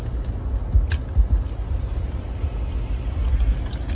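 Low, steady rumble of a car heard from inside its cabin as it rolls slowly along.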